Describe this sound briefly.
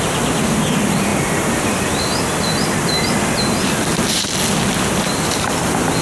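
Handling noise from a tent being pitched in woodland.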